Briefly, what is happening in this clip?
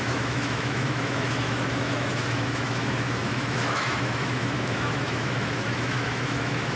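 Sliced potatoes and onions frying in butter in a pan on a portable gas burner, over a steady low hum.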